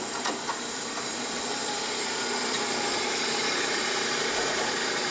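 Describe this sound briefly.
Chevalier FSG-1224AD surface grinder running its automatic grinding cycle, with a steady hum from the machine.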